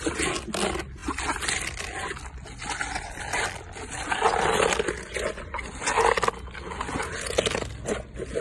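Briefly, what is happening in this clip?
Hippopotamus chewing lettuce and greens.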